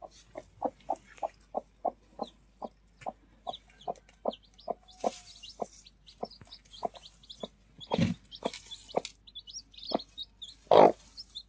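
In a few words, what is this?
chicken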